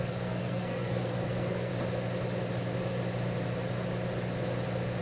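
Steady low electrical hum with an even hiss behind it, unchanging throughout.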